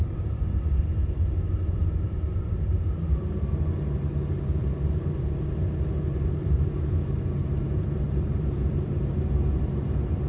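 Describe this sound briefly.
Mercedes-Benz Citaro O530 city bus engine running, heard from inside the bus as a steady low rumble, its engine note shifting to a new pitch a few times.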